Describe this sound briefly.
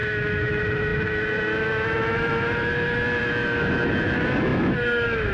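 A supersport racing motorcycle's engine runs hard at high revs.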